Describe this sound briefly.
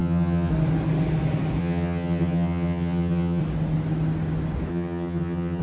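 Stationary Oscar H-set electric train giving off a steady low hum while it stands at the platform.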